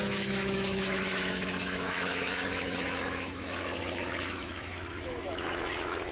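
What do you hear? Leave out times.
Miles Magister's propeller and de Havilland Gipsy Major four-cylinder engine as the aircraft comes down onto the grass and rolls out.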